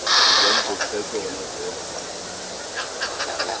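A bird gives one harsh squawk, about half a second long, followed by a few short, high chirps near the end over soft background calls.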